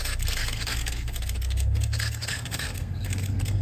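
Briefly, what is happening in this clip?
Camera shutters clicking in quick, irregular runs over a low steady rumble.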